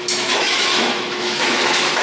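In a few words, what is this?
welding and hammering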